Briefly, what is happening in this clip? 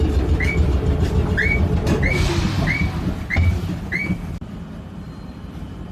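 Keifuku Randen tram standing at a station.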